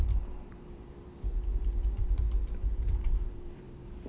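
Computer keyboard typing: a scattering of key clicks while code is edited, over an uneven low rumble.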